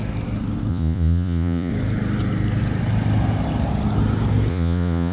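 A running motor's steady low hum, holding a few fixed pitches throughout.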